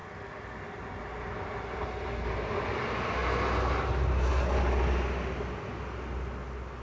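A vehicle passing by: a broad rumble and hiss that builds to a peak about four seconds in, then fades away.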